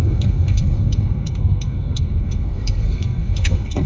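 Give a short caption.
Car cabin noise while driving: a steady low rumble of road and engine.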